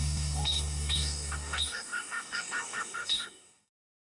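Birdsong: several short falling chirps, then a quick run of repeated short notes, over a low held note that stops about two seconds in. It fades out just before the end.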